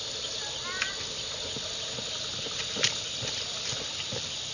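A steady high-pitched drone of forest insects, with scattered footsteps and light knocks on a dirt path, the sharpest about halfway through. The drone cuts off just before the end.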